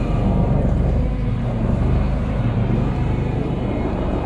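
Engine of a homemade wheel loader running steadily as the machine drives with a full bucket of snow. The engine note eases off a little about a second in and picks up again near the end.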